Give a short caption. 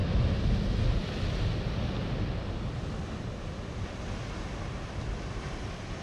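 Surf breaking and washing over black lava rocks, with wind buffeting the microphone.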